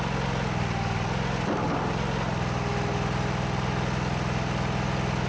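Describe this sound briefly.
The engine of an M-50 hydraulic stone splitter runs steadily, its pitch stepping and shifting as the splitting blades are worked against a block of stone.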